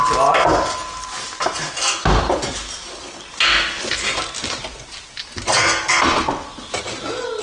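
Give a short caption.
Jeep Cherokee XJ's steel rear sway bar clanking and scraping against the underbody as it is worked free.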